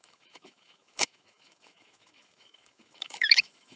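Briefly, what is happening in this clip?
Paintbrush dabbing paint dots onto paper: faint, irregular light taps.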